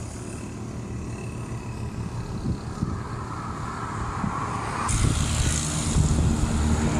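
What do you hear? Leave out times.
GEU-40 diesel-electric locomotive approaching.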